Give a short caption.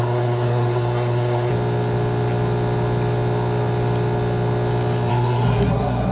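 Aquarium pump humming steadily, with water bubbling in the tank.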